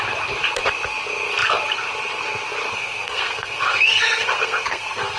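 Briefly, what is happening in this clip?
Bath tap running into a full bathtub, a steady hiss.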